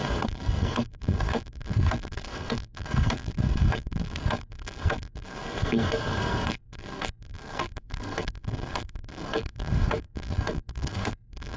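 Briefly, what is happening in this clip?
A Blind Horse Knives Pathfinder 1 knife chopping into an oak stick on a log.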